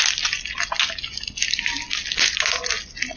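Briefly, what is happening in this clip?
Gloved hands pulling apart and squeezing pieces of raw spicy marinated crab (yangnyeom gejang).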